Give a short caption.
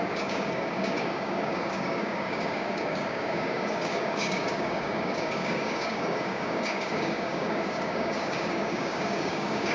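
Machinery running steadily.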